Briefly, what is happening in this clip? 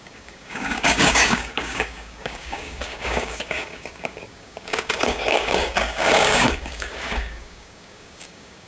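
A covered utility knife slitting the packing tape on a small cardboard box, in several bursts of scraping and cutting with short pauses between.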